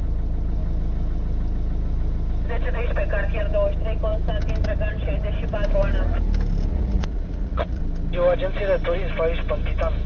Taxi Bucharest
driving in cab, Bucharest 11-2011